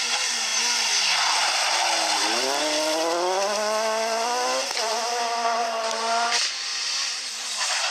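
Renault Clio rally car engine: its note falls as it slows into a bend, then climbs as it accelerates hard away, with a sharp crack about four and a half seconds in. The engine sound drops away suddenly about six and a half seconds in.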